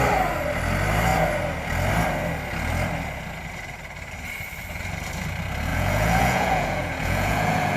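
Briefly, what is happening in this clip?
Wheel loader's diesel engine running while it pushes and grades soil.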